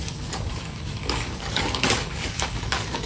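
Paper envelope being opened and folded paper ballots pulled out and unfolded, heard as soft, irregular rustles and crinkles.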